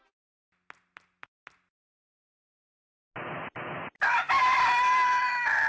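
A rooster crowing once, loud and long: a held call that drops in pitch as it ends. Just before it come two short bursts of TV static hiss, and a few faint clicks sound earlier.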